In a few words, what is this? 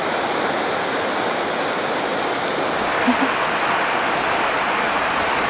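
ambience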